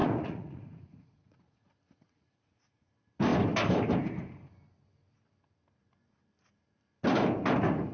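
Split firewood logs thrown one at a time into a pickup truck's bed, each landing with a bang and a short clatter that dies away within about a second. This happens three times, roughly every three and a half seconds.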